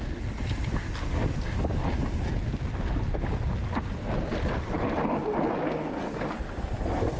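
Wind buffeting the camera microphone while an Ibis Ripmo mountain bike rolls fast down a dry, leaf-covered dirt trail, with tyre noise and frequent clicks and rattles from the bike.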